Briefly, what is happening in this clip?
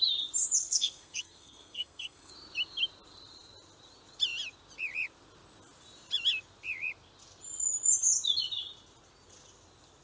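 Small songbirds chirping and trilling in short, high phrases with brief pauses between them.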